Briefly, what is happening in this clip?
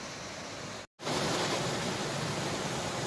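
Waterfall cascading over rocks.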